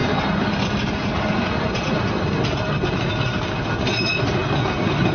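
Double-deck electric tram No. 762 running on its rails as it leaves the depot: steady rumble and clatter of the wheels over the track with a low hum, and a brief high-pitched sound about four seconds in.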